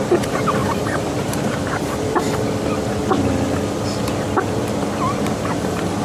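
Young chickens, about eleven weeks old, clucking with short, sharp calls every second or so, over a steady low hum.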